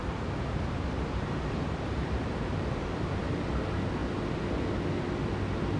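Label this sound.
ambient noise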